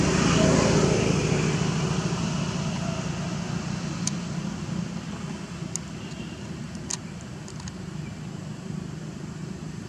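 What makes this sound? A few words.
vehicle engine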